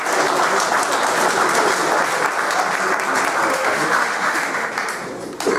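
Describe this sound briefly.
Small audience applauding.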